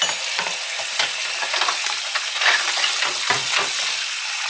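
Crockery from a kitchen sink being lifted out and set aside: irregular clinks and knocks of dishes over a steady hiss.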